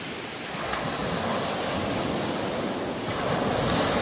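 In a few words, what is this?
sea waves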